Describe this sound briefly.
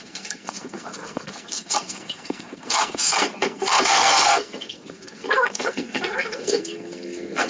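Cordless impact driver rattling in short bursts, several times, as it drives screws into a pine frame.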